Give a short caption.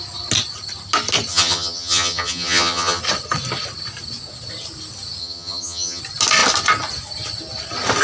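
Dry branches being broken up and chopped for firewood: sharp cracks and knocks at irregular intervals, a few of them loud, with dry twigs and leaves rustling and scraping between blows.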